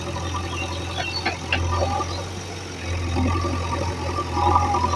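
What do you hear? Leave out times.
JCB backhoe loader's diesel engine running, swelling in revs several times as the loader works the soil.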